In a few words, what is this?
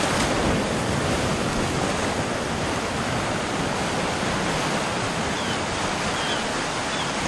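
noise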